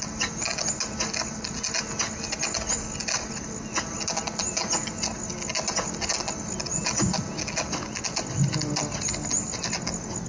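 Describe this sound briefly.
Honey badger struggling to free itself from a narrow tree-hive entrance where it is wedged: irregular sharp scratches and scrapes of claws and body on bark and wood.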